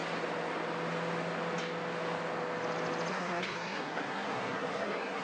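Steady diesel engine noise from a Kobelco 350 excavator working and a loaded tipper truck pulling away, with a few short knocks and a brief rapid ticking.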